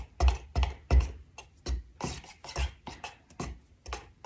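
Wooden stir stick stirring primer in a metal paint can, scraping and knocking against the can's sides and bottom in a steady rhythm of about three strokes a second.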